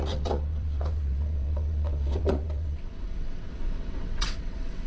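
Scattered clicks and knocks of a hand tool against screws and a metal panel as the screws are being taken out, over a low steady hum that drops away about two and a half seconds in.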